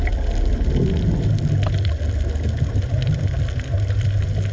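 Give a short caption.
Underwater ambience soundtrack: a low, continuous rumble of moving water with slow wavering glides in pitch.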